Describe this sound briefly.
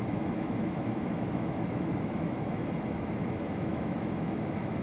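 Steady cabin noise inside a Boeing 737 airliner on descent: a low, even rumble of engines and airflow that does not change.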